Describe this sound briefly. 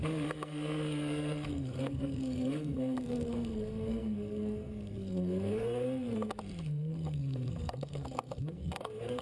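Mitsubishi TJ Magna rally car engine revving hard and falling back again and again as it is driven through a dirt gymkhana course.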